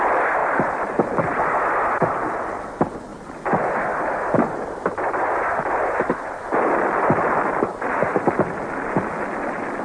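Battle soundtrack of old war footage: scattered rifle shots over a dense, muffled din of gunfire. The din dips about two and a half seconds in and changes abruptly a few times, as the sound is cut with the pictures.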